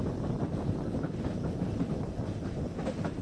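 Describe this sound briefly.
Passenger train carriage running steadily along the track, heard from an open window.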